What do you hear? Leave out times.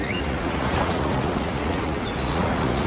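Small birds chirping and trilling over a steady rushing outdoor ambience that slowly swells and fades.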